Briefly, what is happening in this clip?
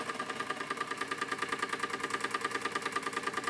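Wilesco D16 toy live steam engine running fast: a rapid, steady chuffing clatter from its cylinder and running gear, with steam hissing.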